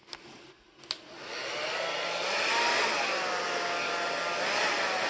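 Hand-held hair dryer switched on after a few clicks, spinning up over about half a second and then blowing steadily, with a thin whine that wavers in pitch.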